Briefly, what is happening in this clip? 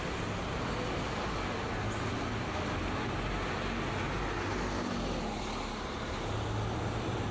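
City buses' engines running as they pull away and pass close one after another, over steady traffic noise; the low engine rumble swells several times as each bus goes by.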